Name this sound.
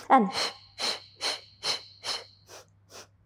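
breathing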